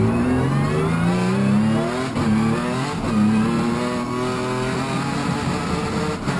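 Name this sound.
race car engine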